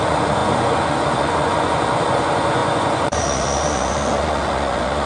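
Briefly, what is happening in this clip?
JR Hokkaido KiHa 281 series diesel express train idling at a station platform, a steady engine hum under station noise.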